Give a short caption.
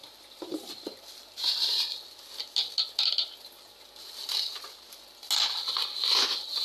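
Thin plastic bag crinkling and rustling as hands open it and rummage inside, in irregular bursts with a few sharp clicks of small packages being handled.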